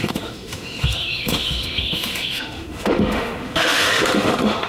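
Wooden logs clattering down onto a concrete porch floor, then a few sharp wooden knocks, the loudest about three seconds in, and a short burst of scraping noise a little later.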